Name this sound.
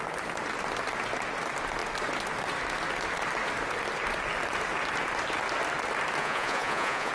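audience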